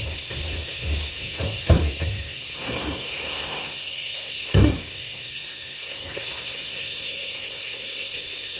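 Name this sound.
water tap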